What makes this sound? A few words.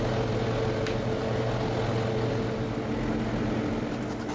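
electric motor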